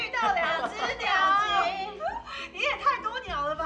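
Several high-pitched women's voices exclaiming and laughing together, in excited reaction around a table.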